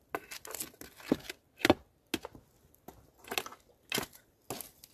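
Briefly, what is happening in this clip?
Wood fire crackling, with many sharp, irregular snaps coming in clusters, as a stick pokes and shifts the burning wood and coals.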